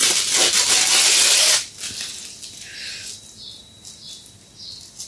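Thin paper napkin being torn and crinkled by hand: a loud rustling tear for about two seconds, then a few faint rustles.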